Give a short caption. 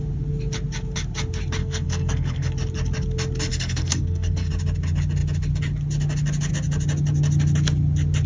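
Paper tortillon (blending stump) rubbing over graphite shading on a paper drawing tile, blending it in many short, faint scratchy strokes.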